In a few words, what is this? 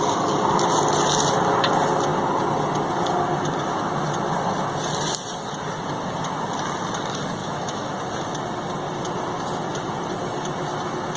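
car engine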